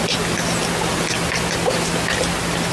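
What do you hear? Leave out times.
Newborn kittens suckling at their mother.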